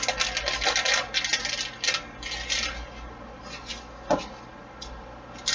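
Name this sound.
plastic packet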